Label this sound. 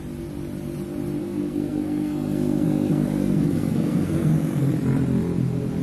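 vehicle engine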